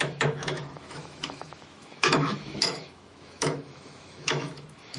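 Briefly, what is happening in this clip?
A hand tool working loose the coupling nut of a toilet's water supply line: irregular metal clicks, knocks and scraping, in uneven clusters.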